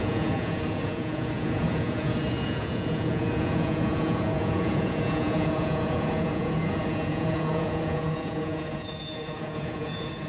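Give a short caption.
Norfolk Southern double-stack intermodal freight train rolling steadily past, its well-car wheels rumbling on the rails. Thin, high squealing tones from the wheels come and go and shift in pitch throughout.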